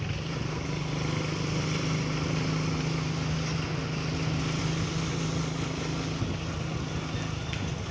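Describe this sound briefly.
Engine of the vehicle being ridden, running at a steady low hum at an even cruising pace, with road and wind noise heard from on board.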